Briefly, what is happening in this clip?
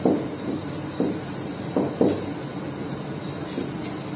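Marker writing on a whiteboard: faint, irregular short strokes as letters are drawn, over a constant high-pitched background hiss.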